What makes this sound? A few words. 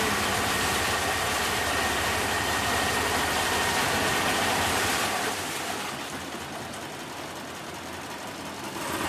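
outboard motor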